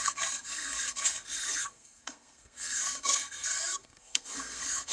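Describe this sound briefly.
Flat hand file rasping back and forth across the steel side plate of a Browning 1919 receiver, dressing the rivet heads flush after grinding. A long run of quick rasping strokes, broken by a few short pauses.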